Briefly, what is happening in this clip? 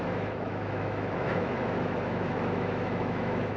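Manitou telehandler's diesel engine running steadily.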